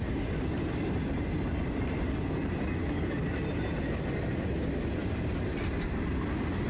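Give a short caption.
Freight cars of a long mixed freight train (gondolas, boxcars and tank cars) rolling past close by: a steady loud rumble with the clickety-clack of steel wheels on the rails.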